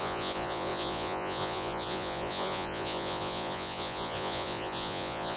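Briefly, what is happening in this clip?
Steady, dense chorus of chirping insects, very high-pitched and rapidly pulsing.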